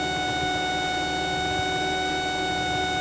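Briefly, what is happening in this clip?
Cessna 172 in cruise with its engine set to 2300 rpm: a steady drone with a constant high-pitched whine and its overtones on top, unchanging throughout.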